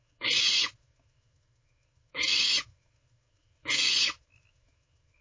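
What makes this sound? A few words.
owlet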